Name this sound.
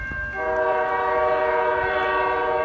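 train horn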